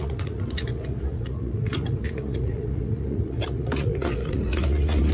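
A paper quick start guide card being handled and lifted out of a cardboard keyboard box: scattered rustles, scrapes and light taps, busiest near the end.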